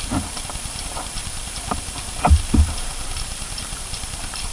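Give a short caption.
A few scattered dull knocks on the boat.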